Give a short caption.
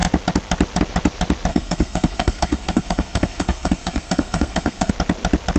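Computer mouse clicking rapidly and evenly, over and over, as it steps a document down.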